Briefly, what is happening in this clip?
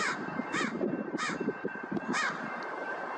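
American crow cawing.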